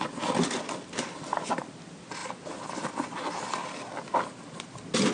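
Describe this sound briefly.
Handling noise from hands turning and feeling inside a white canvas Converse Chuck Taylor All Star II sneaker: irregular rustles and soft taps.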